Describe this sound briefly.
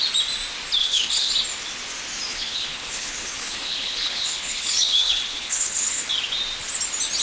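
Small songbirds chirping and trilling almost without pause, high and fairly faint, over a light steady hiss of outdoor ambience.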